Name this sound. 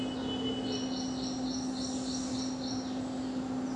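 bird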